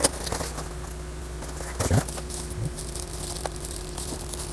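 Plastic wrapping rustling and crinkling in the hands as a wireless access point is pulled out of its packaging, with scattered small clicks of handling, over a faint steady hum.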